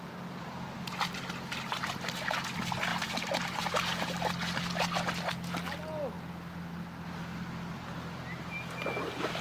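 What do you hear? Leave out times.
Sloshing and splashing of wading through shallow marsh water among dry cattail reeds, in two bouts with a pause between, over a steady low hum.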